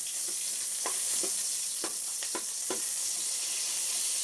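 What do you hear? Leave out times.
Sliced ginger sizzling in hot oil in a metal pot, with a spoon scraping and tapping against the pot as it is stirred.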